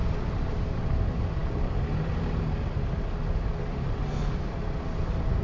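A car driving along a snow-covered road, with a steady low rumble from the engine and the tyres.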